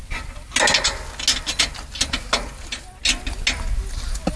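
Irregular metallic clicks and clinks of sprayer parts being handled and worked on, over a low steady rumble.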